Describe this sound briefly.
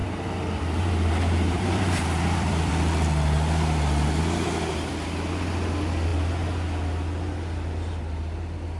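Heavy diesel dump trucks driving past on a dirt haul road.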